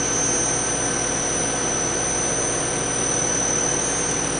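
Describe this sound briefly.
Diamond America TF200 Twinfeed extruder running steadily while extruding silicone through a tube die: a constant machine hum with a steady high-pitched whine.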